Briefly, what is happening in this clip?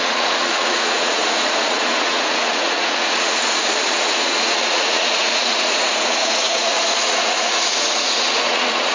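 A 16-car N700 series Shinkansen pulling out past the platform.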